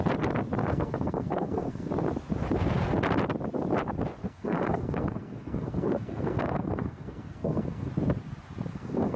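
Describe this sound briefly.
A train running at the platform.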